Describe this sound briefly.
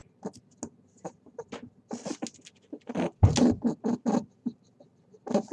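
Rabbit chewing a carrot: quick, crisp crunching chews in runs.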